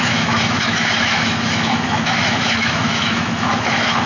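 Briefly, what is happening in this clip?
C58-class steam locomotive standing for servicing: a steady low hum.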